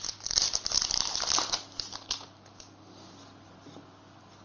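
A trading-card pack wrapper being torn open and crinkled by hand: dense crackling that dies down about two seconds in, then a few faint clicks.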